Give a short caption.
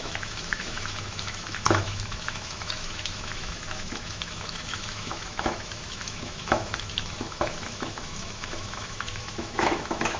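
Mutton curry frying faintly in a pan, with a spoon stirring and scraping against the pan in scattered clicks and knocks.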